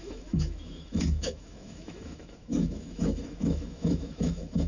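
Tailor's shears cutting through dress fabric: a couple of crisp snips about a second in, then a steady run of snips, roughly two or three a second.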